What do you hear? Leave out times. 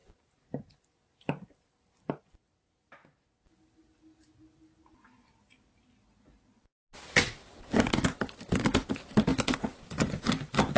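A chef's knife slicing through a rolled omelette onto a wooden cutting board, three crisp cuts.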